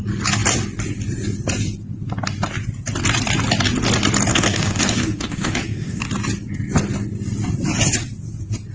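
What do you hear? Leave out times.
Crisp paper banknotes being handled: irregular rustling, crinkling and flicking as a bundle of bills is thumbed through.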